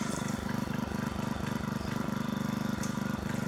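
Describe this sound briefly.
ATV engine running steadily as the four-wheeler is driven through shallow creek water.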